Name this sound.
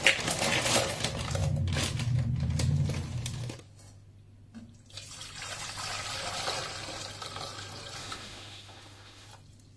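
pouring pasta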